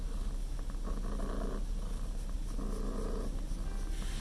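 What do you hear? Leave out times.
Calico cat purring steadily while being stroked on the head, a continuous low, fluttering rumble close to the microphone.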